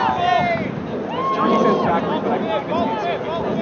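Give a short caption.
Loud, overlapping shouted calls from players during quadball play.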